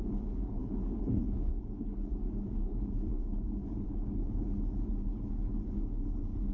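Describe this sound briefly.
Car interior road and engine rumble while driving on a city street.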